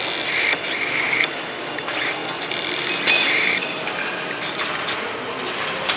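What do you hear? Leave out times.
Broken sheet glass crunching and crackling underfoot as people walk across a glass-covered floor: a steady patter of irregular small clicks and grinds.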